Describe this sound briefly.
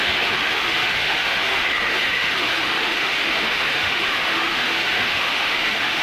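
3D-printed, regeneratively cooled LOx/kerosene liquid rocket engine in a static hot-fire test.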